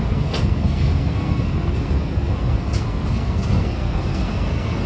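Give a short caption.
Transjakarta city bus engine running with a steady low rumble as the bus pulls in close, with a few sharp clicks.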